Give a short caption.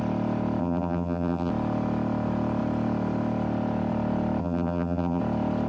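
Suzuki 2.5 hp outboard motor running steadily, pushing a small boat along at cruising speed.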